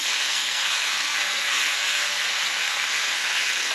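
Thick beef sirloin steak sizzling steadily in a small square frying pan on a portable gas stove.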